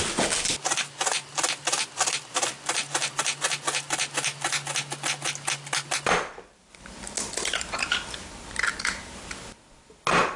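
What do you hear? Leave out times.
Kitchen knife cutting on a wooden cutting board: scattered strokes slicing kernels off a corn cob.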